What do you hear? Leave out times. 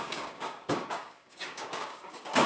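Irregular knocks, clatter and scraping as demolished wooden ceiling boards and debris are handled and dropped.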